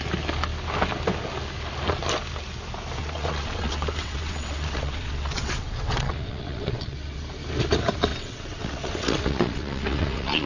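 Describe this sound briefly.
A vehicle on the move: a steady low engine hum with scattered knocks and rattles.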